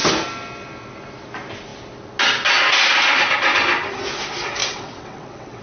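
Unpacking metal brewing-system parts from a cardboard box: a sharp metallic knock with a brief ring at the start and a second knock just after, then a louder stretch of rustling and scraping about two seconds in that fades over the next two seconds.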